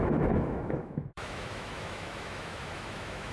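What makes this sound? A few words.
rushing noise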